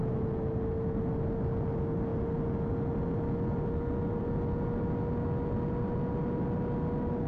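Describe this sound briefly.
Kawasaki Ninja ZX-6R's inline-four engine running at high, steady revs at motorway speed under a loud rush of wind.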